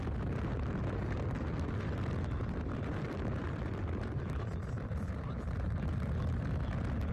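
Severe thunderstorm wind blowing hard across the microphone: a loud, steady rush of noise, heaviest in the low end.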